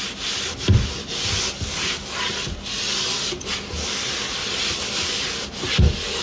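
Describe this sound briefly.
A cloth wiped back and forth over the bottom of an empty drawer, a steady rubbing in repeated strokes.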